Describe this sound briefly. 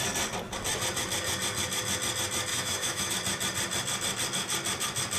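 Small electric motors of a dual-axis solar tracker running as it turns its panel.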